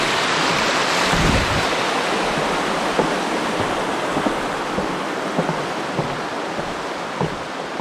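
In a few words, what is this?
stream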